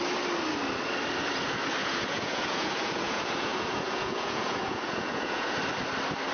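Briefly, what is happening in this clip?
Honda Cross Cub 110's single-cylinder engine running on the move over steady wind and road noise.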